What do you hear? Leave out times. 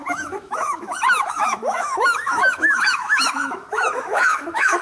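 A litter of two-week-old Australian Labradoodle puppies whining, squeaking and squealing nonstop, many short high calls overlapping.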